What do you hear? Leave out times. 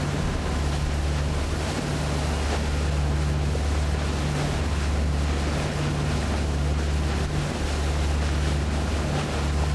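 Sportfishing boat's engines running steadily at cruising speed, a deep low drone under the rushing hiss of the churning wake.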